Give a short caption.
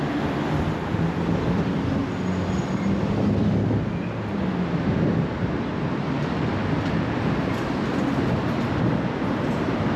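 Steady rumble of passing vehicles.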